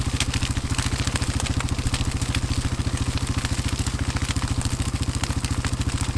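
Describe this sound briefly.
An engine idling steadily, with scattered sharp crackles over it.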